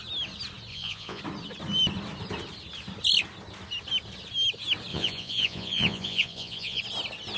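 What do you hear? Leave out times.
A brood of young country-chicken chicks peeping.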